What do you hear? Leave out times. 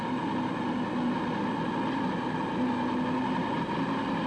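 Truck engine running steadily while driving, heard from the open load bed.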